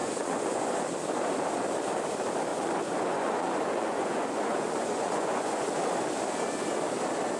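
Ocean surf breaking and washing up the beach, a steady rushing noise, with wind on the microphone.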